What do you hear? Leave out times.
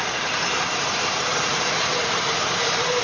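Class 52 'Western' diesel-hydraulic locomotive D1015 Western Champion, with its twin Maybach diesel engines, running in along the platform at the head of its coaches, growing steadily louder as it approaches.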